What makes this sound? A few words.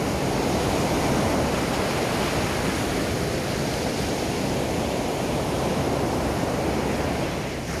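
ocean waves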